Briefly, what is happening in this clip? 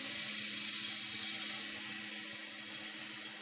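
Cordless drill running with a small bit cutting a pilot hole into aluminum plate, giving a steady motor hum and a high-pitched whine.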